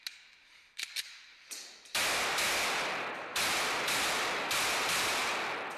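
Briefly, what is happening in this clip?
Rapid semi-automatic 9mm pistol fire from a Glock 17 in several fast strings of shots, with pauses between strings. Each shot rings on through the echo of an indoor range.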